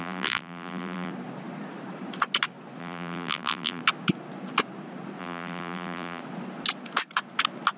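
Computer keyboard typing: short runs of a few keystrokes with pauses between, over a low steady hum.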